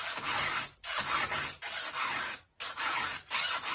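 Round file rasping across a chainsaw chain's cutter teeth, about seven even strokes with short pauses between, sharpening a chain dulled by dirt.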